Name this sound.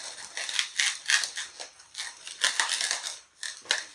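balloon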